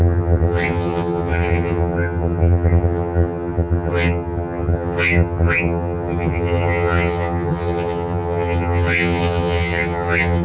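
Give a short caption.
Wild birds calling with many short, sharp chirps, scattered unevenly, over a steady low background rumble.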